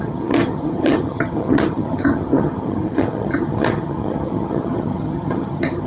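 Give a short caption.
Close-up mouth sounds of chewing a soft homemade coconut Raffaello-style candy with closed lips.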